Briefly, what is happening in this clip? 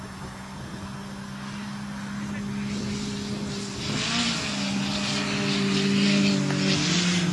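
Four-cylinder 16-valve engines of an Eagle Talon and an Oldsmobile Achieva Quad 4 racing flat out across a field.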